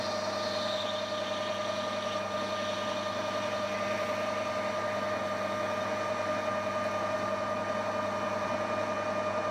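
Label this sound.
metal lathe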